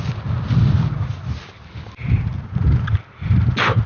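Footsteps on mown grass: a series of soft, low thuds at walking pace, with low wind rumble on the microphone.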